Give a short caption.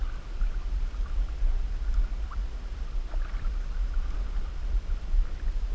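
Canoes being paddled on open lake water: faint splashes of paddle strokes and water on the hull now and then, under a steady low rumble of wind on the microphone.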